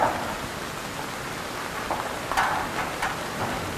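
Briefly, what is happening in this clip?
Steady rain hissing down. Scattered sharp taps and knocks sound over it.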